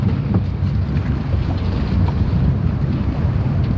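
Jet boat engine running with a steady low rumble, with wind noise on the microphone.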